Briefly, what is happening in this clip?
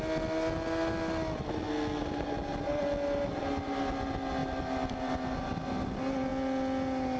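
Sport motorcycle engine at high revs heard from onboard, with wind rushing over the camera.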